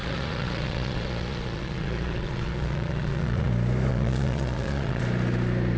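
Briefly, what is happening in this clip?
Land Rover Discovery's engine working hard as the 4x4 drives through a muddy water hole, with mud and water churning under the wheels.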